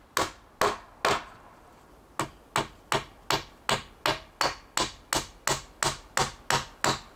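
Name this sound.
hammer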